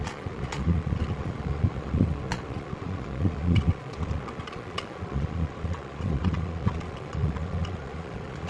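Small plastic clicks and taps from a black plastic soap dispenser bottle being handled and turned over, a handful of sharp ticks spread out over a steady low background whir.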